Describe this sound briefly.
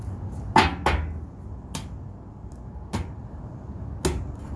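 Tarot cards being handled.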